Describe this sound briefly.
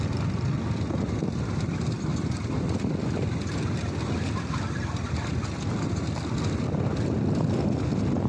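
Motorcycle running steadily along a rough, stony dirt track, its engine sound mixed with tyre rumble on the gravel and wind buffeting the microphone.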